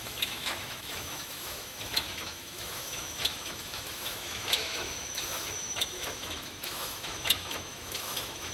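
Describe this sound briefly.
Plastic bag-making machine running.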